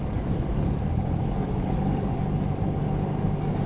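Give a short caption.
Cessna 172's piston engine and propeller running with a steady drone in cruise and approach.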